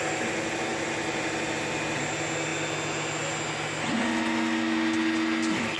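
Creality CR-10 S5 3D printer running a first-layer bed-leveling test print, a steady hum of motors and fans with a few held tones. A little past the middle the tones jump to new pitches and the sound grows louder for about a second and a half, then drops back.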